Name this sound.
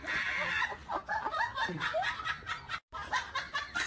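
laughter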